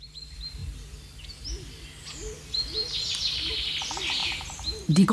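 Wild birds chirping in short high calls over quiet outdoor ambience, with a lower note repeating about twice a second beneath them.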